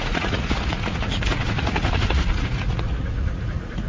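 Squeeze bottle of black tie-dye shaken hard by hand, the liquid sloshing inside in a fast run of short strokes that dies down about three seconds in.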